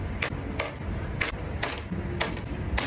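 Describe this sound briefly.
Jewelled hairpins and ornaments from a Peking opera headdress clicking down one by one onto a clear plastic tray.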